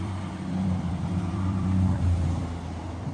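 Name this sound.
train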